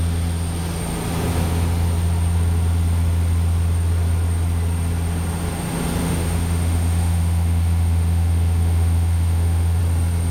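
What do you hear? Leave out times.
Floatplane propeller engines heard from inside the cabin in flight.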